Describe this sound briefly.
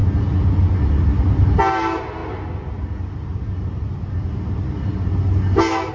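Freight train diesel locomotives sounding their air horn in about ten separate blasts as they approach and pass, over a steady low engine rumble and the noise of the train rolling by.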